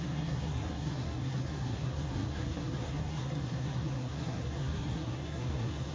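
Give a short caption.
Aircraft engine running steadily in flight: a constant loud drone with a steady hum that holds one pitch throughout.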